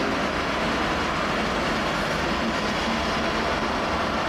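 Class 43 HST power car's diesel engine running steadily, a constant loud rumble with hiss at the platform.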